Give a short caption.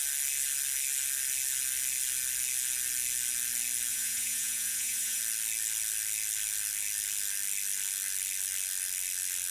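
Koozer XM490 rear hub freewheeling, its freehub pawls clicking in a fast, even ratchet buzz as the folding bike's rear wheel coasts on a stand after being spun by the pedals. The clicking slowly fades as the wheel spins down.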